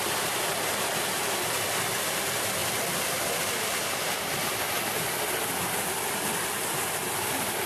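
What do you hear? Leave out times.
Waterfall spilling over rock into a pool: a steady rush of falling and splashing water.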